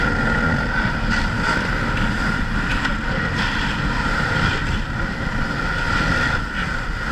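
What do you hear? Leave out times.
Wind buffeting the microphone with a steady rumble, with a faint steady whine above it, out on open water in an ice canoe.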